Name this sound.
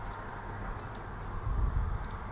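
computer clicks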